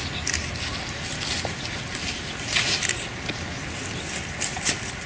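Shuffling footsteps and brief rustles of clothing and a flower wreath being handled and set down on stone steps, over a steady background hiss.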